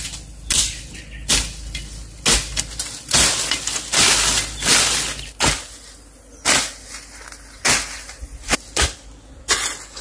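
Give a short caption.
Overgrown grass and undergrowth being cleared by hand.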